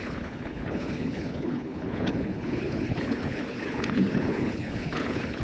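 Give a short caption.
Mountain bike descending a trail at speed, heard from a handlebar-mounted camera: wind rushing over the microphone and tyres rolling over dirt and wooden northshore planks, with a few sharp knocks as the bike hits bumps.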